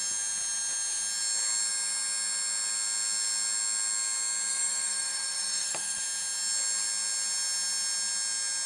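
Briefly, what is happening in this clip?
Hot air rework gun blowing steadily, an even whine with several steady high tones, heating the device's frame to soften the screen adhesive.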